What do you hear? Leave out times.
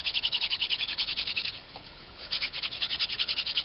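Hand-drill fire making: a wooden spindle spun back and forth between the palms in a notch of a wooden hearth board, a fast dense scratching of wood grinding on wood.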